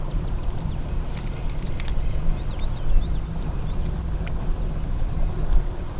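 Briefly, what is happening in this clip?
Low, unsteady rumble of open-water ambience around a fishing kayak.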